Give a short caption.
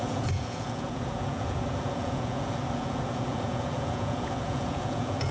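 Kitchen cooking sounds.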